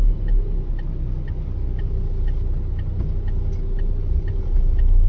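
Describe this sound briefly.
Renault truck's diesel engine running at low speed, heard from inside the cab as a steady low rumble while the truck creeps along.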